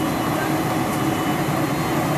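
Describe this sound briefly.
Steady cabin noise of a Boeing 747-400 on final approach: airflow and its General Electric CF6 turbofan engines running, heard from inside the cabin over the wing.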